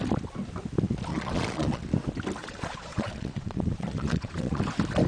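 A hooked golden dorado thrashing at the surface next to a boat, splashing irregularly, over water lapping and wind buffeting the microphone, which grows louder near the end.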